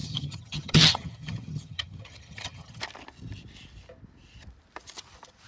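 A paper band being torn and slid off a clear plastic food pack, with crinkling and rustling of paper and plastic and one loud crackle about a second in.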